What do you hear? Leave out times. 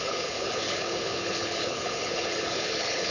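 Bench grinder running with a rusty steel part held against its stone wheel, giving a steady grinding hiss.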